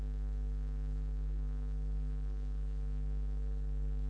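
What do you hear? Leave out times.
Steady, loud electrical mains hum picked up by the recording chain, an unchanging low buzz.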